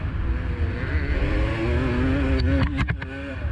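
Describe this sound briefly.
1985 Honda CR250R single-cylinder two-stroke engine being ridden hard round a motocross track, its pitch sweeping up and dropping back again and again as the rider works the throttle and gears. A few sharp knocks come through along the way.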